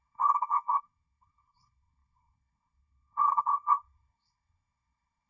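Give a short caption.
Local-strain zebra dove (perkutut) singing.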